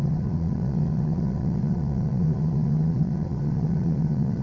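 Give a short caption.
Turboprop aircraft engines and propellers running steadily, heard from inside the cabin: an even low drone with fainter steady tones above it.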